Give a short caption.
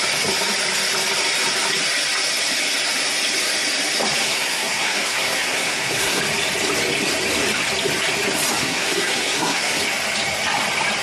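Kitchen sink tap running in a steady stream as hands are washed under it, with a few light knocks.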